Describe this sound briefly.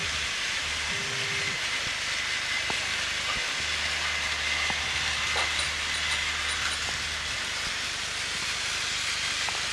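Motorized toy train running steadily, its small electric motor giving a continuous whirring hiss.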